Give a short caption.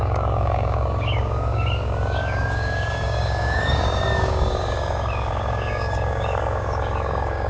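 Electric motor and propeller of an FMS 1500mm Cessna 182 RC plane running on 4S power in flight.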